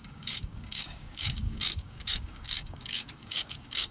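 Ratchet wrench fitted with a 7mm Allen bit, swung back and forth in short strokes. The pawl clicks in a quick burst on each return stroke, about two to three bursts a second, as it runs a brake caliper slide bolt back in.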